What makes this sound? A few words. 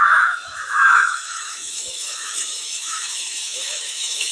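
crow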